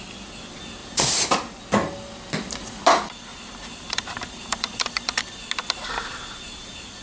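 Pneumatic foam-arrow launcher firing: a short, loud burst of released compressed air. A few knocks follow, then a quick run of light clicks.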